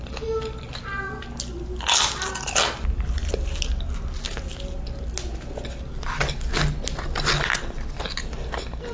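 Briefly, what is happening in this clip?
Close-miked eating: chewing with many short crunchy bites.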